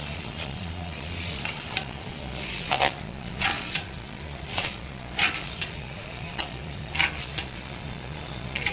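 A metal perforated ladle clinks and scrapes against a large steel karahi as boondi is mixed with sugar syrup, giving about half a dozen sharp clinks at uneven intervals. A steady low rumble sits beneath them.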